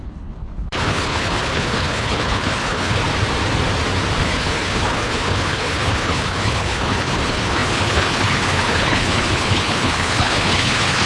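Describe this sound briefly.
Rushing water from a small waterfall and a stream cascading over rocks.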